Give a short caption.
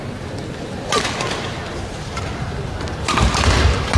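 Badminton racket strikes on a shuttlecock and players' footfalls on the court.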